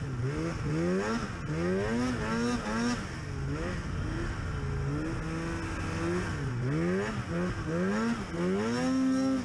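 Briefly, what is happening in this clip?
Polaris Axys snowmobile engine revving up and down over and over as the sled works through deep powder.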